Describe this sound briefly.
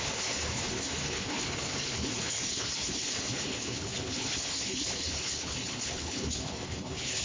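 Crepe batter sizzling faintly in a hot frying pan on a gas burner, a steady soft hiss with a few brief swells.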